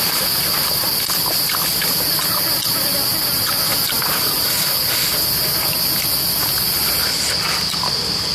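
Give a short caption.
Steady high-pitched insect chorus.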